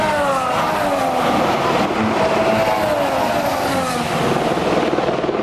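Formula 1 cars' 1.6-litre turbocharged V6 engines at speed, several cars going by one after another, each engine note falling in pitch as it passes; a steadier engine note carries on after about four seconds.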